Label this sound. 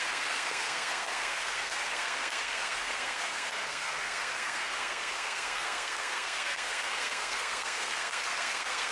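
applause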